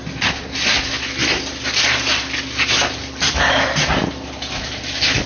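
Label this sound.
floor lamp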